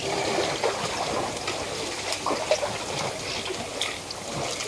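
African elephants drinking at a waterhole: irregular sloshing and splashing of water as their trunks draw it up and spray it into their mouths.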